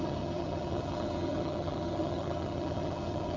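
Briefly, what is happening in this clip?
Toro TriFlex ride-on triplex greens mower running steadily as it mows, its cutting reels freshly ground.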